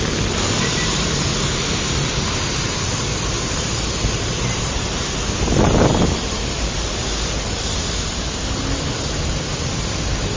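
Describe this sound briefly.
Fountain water jets splashing: a steady hiss over a low rumble.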